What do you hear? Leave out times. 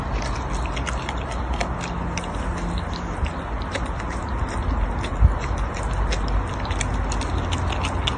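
Bull terrier chewing and gnawing a whole raw chicken, with many small crunching clicks as it works at the carcass.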